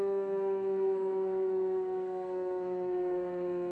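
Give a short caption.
Fire station siren winding down: one continuous wailing tone whose pitch falls slowly and steadily.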